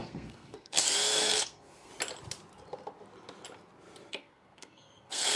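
Cordless drill-driver backing out screws from the old switchboard breaker chassis in two short runs, one about half a second in and one near the end, each a steady motor whine. Sharp knock at the start, small clicks and handling knocks between the runs.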